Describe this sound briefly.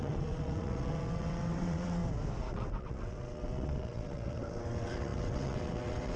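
Racing kart engine heard onboard at racing speed.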